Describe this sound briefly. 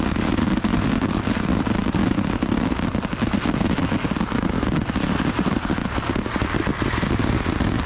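Festival fireworks going off in a dense, unbroken barrage of bangs and crackling over a heavy low rumble.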